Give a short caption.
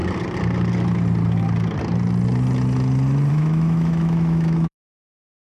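FV180 Combat Engineer Tractor's Rolls-Royce C6TFR six-cylinder diesel engine running as the tracked vehicle drives off.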